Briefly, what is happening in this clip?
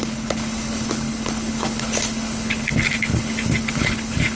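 Mouth sounds close to the microphone.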